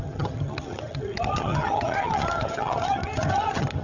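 Rugby players shouting short calls on the pitch, several rising-and-falling shouts in the second half, with a sharp knock about half a second in and scattered thuds of play.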